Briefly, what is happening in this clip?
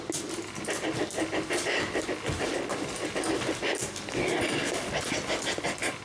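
Border Collie panting and sniffing in short, irregular breaths as she searches the floor with her nose down.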